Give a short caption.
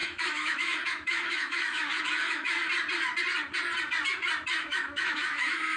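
A flock of helmeted guineafowl calling loudly in a fast, continuous chatter of repeated notes.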